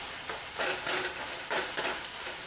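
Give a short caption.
Wooden spatula stirring and scraping through a skillet of frying ground beef, spinach, mushrooms and egg, in short irregular strokes over a steady sizzle.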